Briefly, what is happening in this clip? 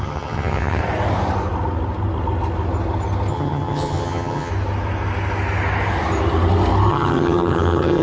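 Ram 1500's 5.7 L Hemi V8 through a Corsa cat-back exhaust.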